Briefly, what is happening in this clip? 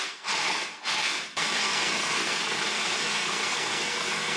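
Food processor grinding roasted sliced almonds into almond flour: it is pulsed in about half a dozen short bursts.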